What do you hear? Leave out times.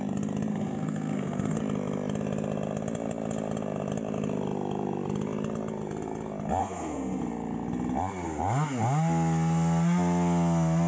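Falcon mini chainsaw's small two-stroke engine cutting small trees.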